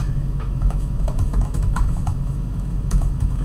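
Computer keyboard being typed on: a handful of faint, irregular keystrokes over a low steady hum.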